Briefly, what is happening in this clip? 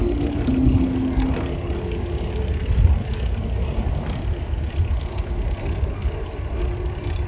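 Riding a bicycle along a smooth paved path: a steady rumble of wind on the microphone mixed with tyre noise.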